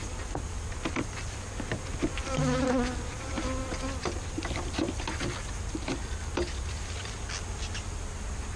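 Honeybees buzzing around an open hive, one passing close with a loud buzz about two and a half seconds in. A dozen sharp clicks are scattered through it.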